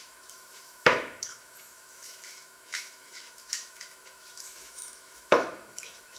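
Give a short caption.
Kitchen handling on wooden cutting boards: a series of sharp knocks and clicks as a knife and other things are set down.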